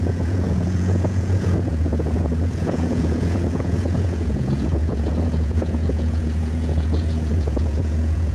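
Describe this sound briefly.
Motorboat engine running steadily under way, a low hum with a few overtones, over the hiss of rushing water and wind.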